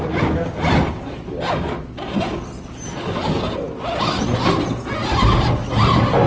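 1/10-scale RC rock crawler working over the course, its electric motor and gears whining with a wavering pitch while the tires scrape and grip on the obstacles.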